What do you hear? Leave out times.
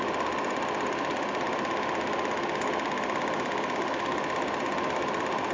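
Home-movie film projector running: a steady mechanical whirring clatter that goes on without a break.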